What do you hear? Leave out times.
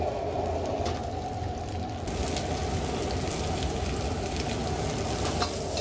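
Vegetables sizzling as they are stir-fried in a wok over a high-flame gas burner, over a steady low rush of noise. A metal ladle and spatula scrape the wok, with several sharp clinks against it.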